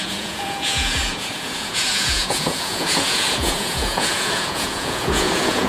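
Ty2 class two-cylinder 2-10-0 steam locomotive moving off slowly under load: exhaust chuffs about once a second, each with a burst of hiss, and steam hissing from open cylinder drain cocks. Low thumps come under the chuffs.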